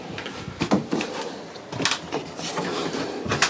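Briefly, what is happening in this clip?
Several clunks and knocks over a steady hiss.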